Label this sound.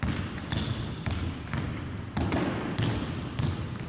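basketball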